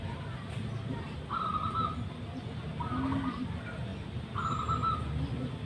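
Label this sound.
dove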